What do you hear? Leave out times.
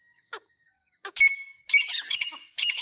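Dakhni teetar (grey francolin) calling loudly.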